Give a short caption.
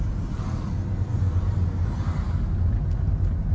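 Steady, loud rumble of a car driving at speed, heard from inside the cabin: engine and tyre noise.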